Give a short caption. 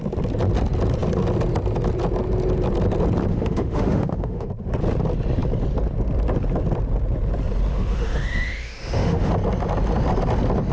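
Onboard sound of a radio-controlled rally car driving fast over dirt: a steady, dense rumble of the car's drive and tyres with wind on the camera microphone.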